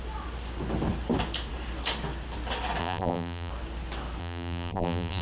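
Graphite fishing rods knocking and clacking against one another and the door as they are sorted through and one is drawn out of the bundle: a run of separate knocks and clicks, the loudest about a second in and near the end.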